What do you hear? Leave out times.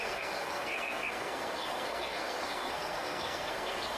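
Outdoor river ambience: a steady rushing hiss with many small birds chirping over it throughout.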